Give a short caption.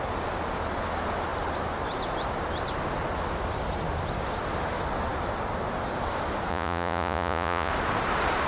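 Outdoor ambience.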